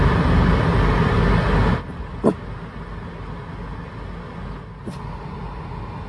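Steady vehicle noise heard from inside a car cabin. It drops sharply about one and a half seconds in, and a short rising squeak follows about half a second later.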